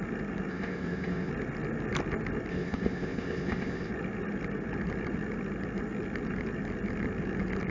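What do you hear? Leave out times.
Steady rushing wind and road noise while riding a road bicycle.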